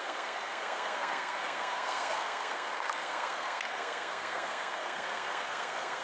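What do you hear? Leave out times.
Steady rushing of the fast-flowing Black Cheremosh river, its turbulent current running over the riverbed.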